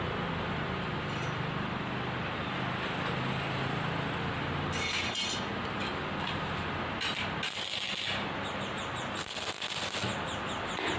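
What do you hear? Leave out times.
Stick (arc) welding tack welds on an iron square-pipe frame.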